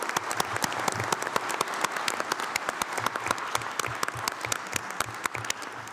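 Audience applauding: many hands clapping steadily, fading a little near the end.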